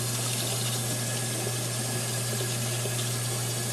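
Steady rush of water running from a tap into a stainless-steel sink, with a steady low hum beneath it. A faint click comes near the end.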